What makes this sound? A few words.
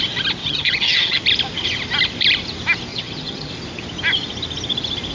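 birds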